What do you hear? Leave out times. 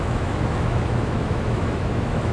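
Steady industrial machinery drone from a baler installation: a constant low hum under an even hiss, with no change in load.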